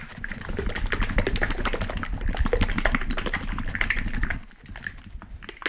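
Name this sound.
plastic bottle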